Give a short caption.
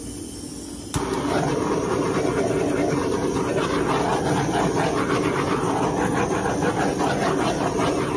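Handheld butane torch.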